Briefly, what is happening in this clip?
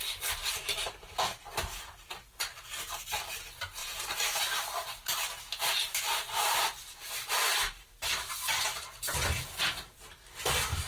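A cardboard box being handled and opened, and a white-painted wooden plank board being slid out of it.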